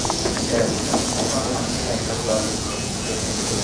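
HO-scale slot cars racing round a multi-lane track: a steady high hiss of their small electric motors and tyres, with people talking in the background.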